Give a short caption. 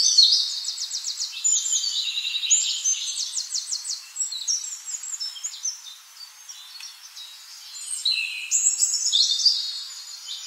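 Birdsong.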